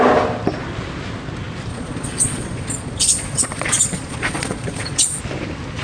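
Baby macaque vocalising while its mother holds it: a short pitched cry right at the start, then a quick run of sharp, high squeaks around the middle.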